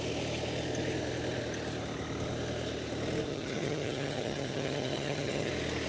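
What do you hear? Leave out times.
Mahindra 575 DI tractor's four-cylinder diesel engine running steadily at working speed while pulling a soil-levelling implement.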